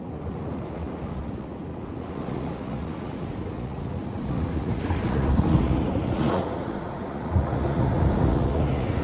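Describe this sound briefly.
Sea surf washing against a rocky shore, with wind buffeting the microphone.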